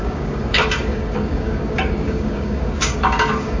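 A few light clicks and knocks, roughly a second apart, from a plastic-and-rubber truss stacker being gripped and fitted between aluminium truss tubes, over a steady low hum.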